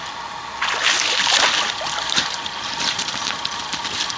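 A hooked grayling splashing and thrashing at the water's surface at the bank as it is brought in. A loud burst of splashing starts about a second in, followed by scattered smaller splashes.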